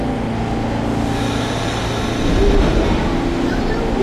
Subway, passing, brake squeaks, annoucements, NYC (June 2012)
Passing subway, NYC. Sony M10. 2012.